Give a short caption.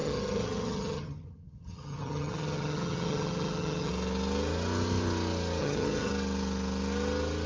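Pickup truck doing a burnout: the engine is held at high revs, the pitch wavering up and down, over the hiss of the rear tyres spinning on the pavement.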